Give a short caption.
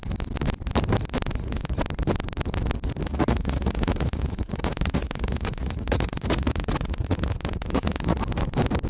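Wind buffeting the microphone of a camera mounted on a road bicycle ridden at about 23 to 26 mph: a loud, constant low rumble with irregular flutter.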